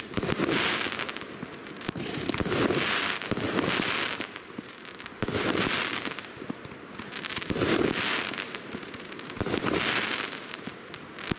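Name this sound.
firework battery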